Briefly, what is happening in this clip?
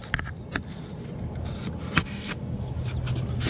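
Knocks and scrapes of a landing net and its aluminium handle against a composite dock deck as a bass is landed, with four sharp knocks.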